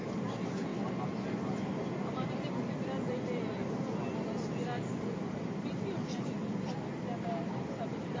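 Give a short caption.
Steady cabin noise inside an Airbus A320 on descent: the roar of airflow and engines, with a faint steady tone above it. Passengers' voices murmur in the background.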